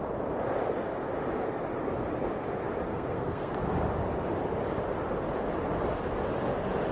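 Sea surf breaking and washing over a rocky shore in a steady rush, mixed with wind buffeting the microphone.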